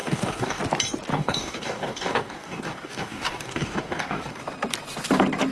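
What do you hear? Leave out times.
Horses' hooves clattering irregularly, mixed with knocks and thuds.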